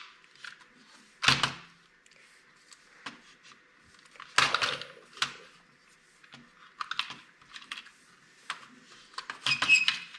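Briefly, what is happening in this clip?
Small plastic toy pieces clicking and knocking as they are handled and set down, in scattered irregular taps with short quiet gaps between them.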